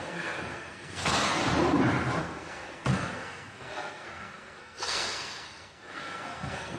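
Two men grappling on a mat: bodies thudding and scuffling, with loud, forceful breaths at intervals and a sharp knock about three seconds in.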